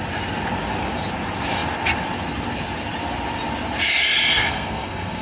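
A man's short, forceful breathy exhale about three and a half seconds in, lasting under a second, as he catches his breath between burpees. It stands out over a low, steady background hiss.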